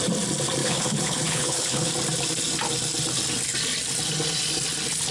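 Kitchen tap running a steady stream of water into a plastic tub of cut raw pork in a stainless steel sink, splashing over the meat pieces as hands begin rinsing them.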